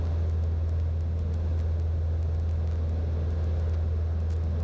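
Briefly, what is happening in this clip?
A light aircraft's piston engine and propeller droning steadily in cruise, heard inside the cockpit, deep and even throughout.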